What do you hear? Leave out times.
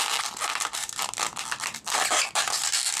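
Inflated latex twisting balloon rubbing and squeaking under the fingers as it is handled and its twisted ears are straightened, in irregular crackly bursts with a few brief pauses.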